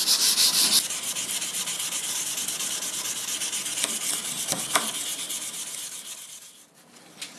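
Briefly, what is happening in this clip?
Sandpaper on a small block rubbed back and forth by hand along a steel scissor blade in quick, even strokes.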